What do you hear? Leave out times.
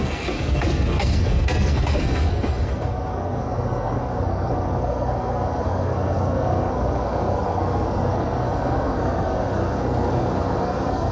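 Freight train of boxcars and covered hopper cars rolling past: a steady heavy rumble with wheels clicking over rail joints.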